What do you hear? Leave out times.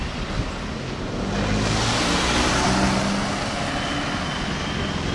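Road traffic on a town street.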